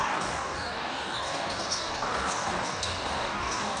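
Small rubber handball being struck and slapping off the wall and floor during a rally on an indoor court, with players' shoes scuffing and squeaking on the floor.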